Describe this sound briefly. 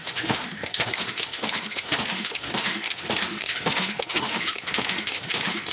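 Old 22 hp desi diesel engine running steadily, its fast, even mechanical clatter unchanged throughout.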